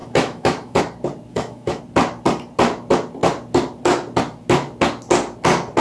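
A baby's hands slapping a plastic high-chair tray over and over, about three slaps a second.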